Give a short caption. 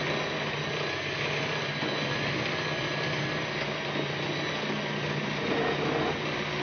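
Black+Decker electric hand mixer running steadily, its beaters whirring through thick cake batter in a glass bowl.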